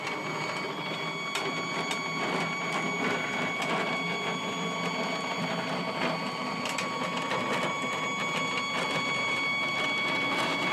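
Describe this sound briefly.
Stepcraft 840 hobby CNC machine driving an axis to its home position: stepper motors running with a steady high whine, over a rattling bed with scattered clicks. To the owner it does not sound right, and he takes it for a sign of issues in the axis, which has 2–3 mm of play.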